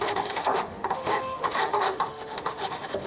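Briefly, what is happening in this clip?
A flat metal scraper scraping flaking paint and rust off the steel cowl of a 1970 Pontiac LeMans wagon, in quick, irregular strokes.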